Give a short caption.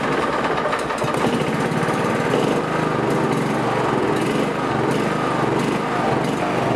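Kawasaki FC420V overhead-valve engine on a John Deere 175 lawn tractor running just after a choked start, its speed surging up and down. The surging points to a fuel problem, usually a dirty carburetor.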